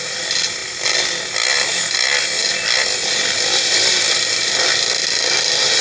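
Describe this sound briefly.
Several pit bike engines running together on a start line, with riders blipping the throttles in short revs.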